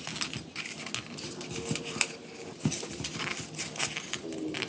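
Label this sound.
paper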